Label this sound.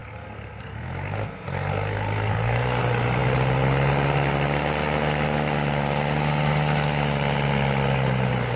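diesel engine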